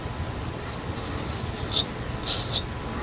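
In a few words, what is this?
safety razor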